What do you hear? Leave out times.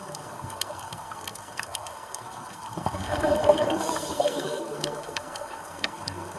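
Scuba diver's regulator breathing underwater.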